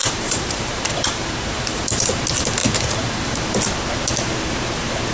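Typing on a Dell Inspiron 1545 laptop keyboard: irregular key clicks in a short burst, stopping about four seconds in.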